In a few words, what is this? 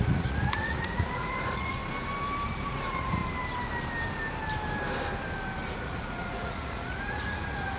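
siren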